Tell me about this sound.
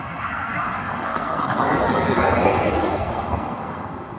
Sound effects > Vehicles
car driving by
A car passing by on tarmac
automobile, car, driving, vehicle